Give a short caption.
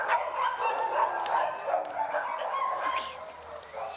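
A dog making short high yips and whines through the whole stretch, mixed with a person's high voice and many sharp clicks and scuffs.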